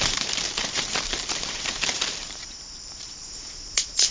Tree, leaves, shaking, rhythms, hitting, drumming, field, summer day, NOTL, 10
Various sounds from tree branches (2010). Sony M10.
branches, leaves